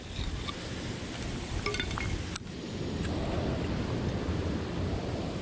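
Steady rush of water with wind on the microphone, and a couple of light metallic clinks about two seconds in from the rusty bar on the fishing magnet being handled.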